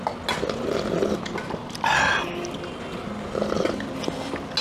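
A person drinking warm broth from a stainless steel bowl held up to the mouth, with a loud slurp about two seconds in. Light clinks of chopsticks on metal bowls.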